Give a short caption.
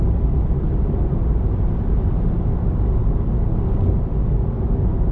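Car driving at road speed, heard from inside the cabin: a steady low rumble of tyres and engine.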